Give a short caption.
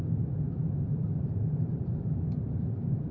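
Steady passenger-cabin noise aboard an Airbus A350-900: an even low rush of airflow and engine sound with no change in level or pitch.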